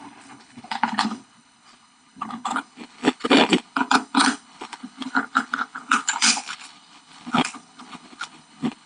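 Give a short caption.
Wooden sharpening jig and a carbide-tipped circular saw blade handled and slid on a cast-iron table saw top: scattered knocks and rubs.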